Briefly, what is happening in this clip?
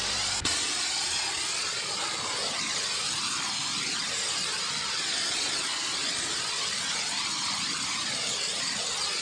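Pressure washer spraying water onto a car in a steady, loud hiss.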